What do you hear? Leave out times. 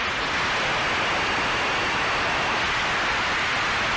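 Steady rushing noise of an RC scale OV-10A Bronco model in flight, as picked up by its onboard camera: wind and propeller noise.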